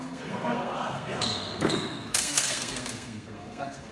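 Steel training swords clashing twice in quick succession, each with a brief metallic ring, then a louder sharp impact about two and a half seconds in, echoing in a large hall.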